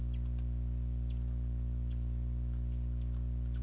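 Steady low electrical mains hum on the recording, with a handful of faint, irregular clicks from a graphics-tablet pen tapping to place curve points.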